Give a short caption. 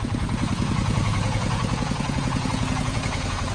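24-horsepower single-cylinder diesel engine of a three-wheeled công nông truck chugging close by as the loaded truck creeps along, its beat quickening and swelling with the throttle a few times.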